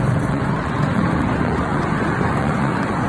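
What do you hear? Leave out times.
Steady rumble of street traffic, an even wash of road noise with no distinct events.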